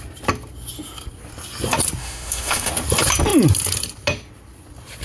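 Metallic clicks and clinks from a Homelite 770D chainsaw's ball drive recoil starter being worked by hand. A short downward-sliding sound a little past halfway is the loudest moment.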